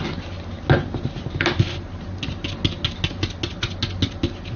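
Light, quick tapping and scratching of a small glue brush working glue along the edge of a chipboard piece, at about four to five strokes a second in the second half, with a single sharper knock about a second in.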